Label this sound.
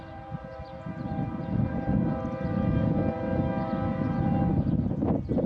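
train horn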